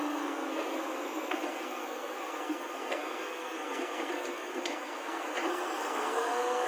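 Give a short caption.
Diesel engines of a Volvo excavator and Tata dump trucks running steadily, with a few faint knocks, as a loaded tipper truck drives off up a dirt track.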